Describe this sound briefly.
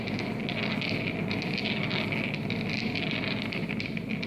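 Stones rubbed and scraped against each other and across a hard floor close to a microphone: a dense, continuous gritty scraping full of small clicks.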